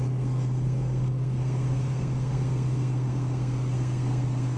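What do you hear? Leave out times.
A car cruising at a steady highway speed, heard from inside the cabin: a steady, loud, low engine drone with road and tyre noise.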